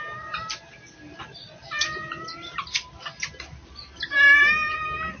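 A domestic cat meowing repeatedly: three drawn-out meows of about a second each, a couple of seconds apart.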